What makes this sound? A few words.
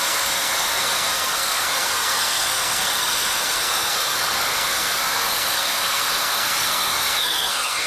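circular saw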